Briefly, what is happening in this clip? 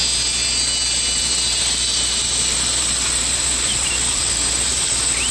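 Insect chorus droning steadily at a high pitch in open grassland.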